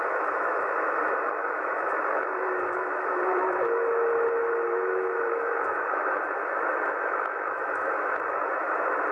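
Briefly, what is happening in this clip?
Yaesu FT-450 transceiver receiving on the 27 MHz CB band in USB: a steady hiss of band static from its speaker, an empty channel with nobody answering the call. A few faint steady whistling tones come and go in the hiss.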